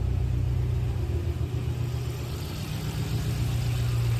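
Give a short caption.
BMW M5 F10's 4.4-litre twin-turbo V8 idling steadily on its first start after a fresh set of EU6 fuel injectors and an adaptation reset. It runs smoothly rather than rough.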